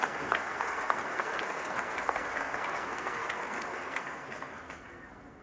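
Large concert audience applauding, many hands clapping at once, the applause dying away over the last couple of seconds.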